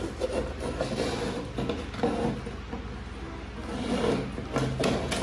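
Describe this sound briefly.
Plastic toy cars pushed by hand along a wooden board: wheels rolling and scraping, with a few sharp plastic knocks, over a steady low hum.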